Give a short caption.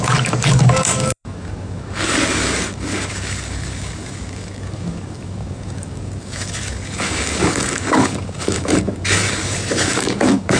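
Hands squeezing and kneading slime, giving rapid wet clicks and crackles as trapped air pops.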